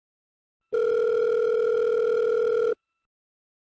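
Telephone ringback tone: one steady tone lasting about two seconds, starting about a second in. It signals an outgoing call ringing at the far end, not yet answered.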